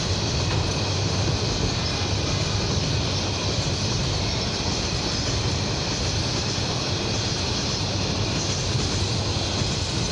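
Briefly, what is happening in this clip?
Container freight train's bogie flat wagons rolling past close by: a loud, steady rumble of wheels on the rails that goes on without a break.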